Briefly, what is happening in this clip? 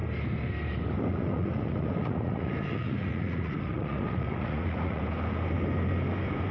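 Motorcycle engine running at a steady cruising pace while riding, with wind noise on the microphone.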